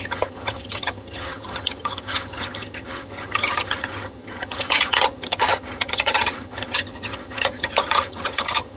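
Carpenter's pencil scratching lines across pine boards and a metal speed square tapping and sliding on the wood, in many short strokes over a faint steady hum. A couple of louder knocks of wood near the end.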